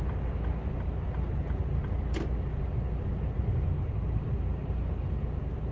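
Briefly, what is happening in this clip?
Steady drone of a loaded Mercedes Actros lorry cruising at motorway speed, heard from inside the cab: a constant low engine and road rumble with tyre noise.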